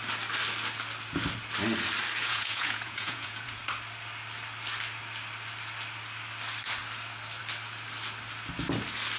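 Gold foil trading-card pack wrapper being torn open and crinkled by hand, a rustling crinkle with several sharp crackles.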